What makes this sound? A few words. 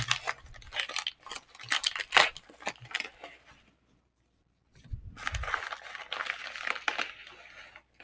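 plastic packaging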